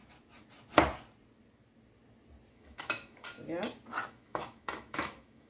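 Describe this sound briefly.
Chef's knife and metal spoon knocking and scraping on a plastic cutting board as mango is cut up: a few sharp knocks.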